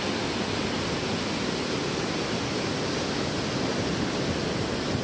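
Naga Falls' mountain torrent rushing steadily over boulders, an even hiss of falling water.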